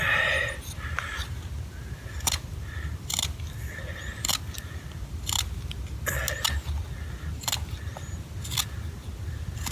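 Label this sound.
knife carving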